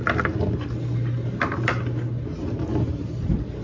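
A few light clicks and knocks from a plastic vegetable oil bottle and measuring cup being handled at a kitchen counter, two of them close together near the middle, over a steady low hum.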